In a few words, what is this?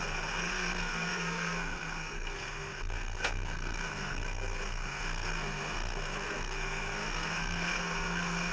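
race car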